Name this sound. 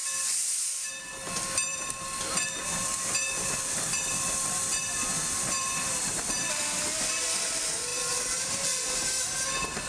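steam train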